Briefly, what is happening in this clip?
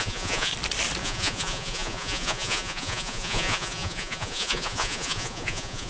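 Sheep hooves on wet, frosty concrete: many small, irregular clicks and crunches as the flock walks out of the pen.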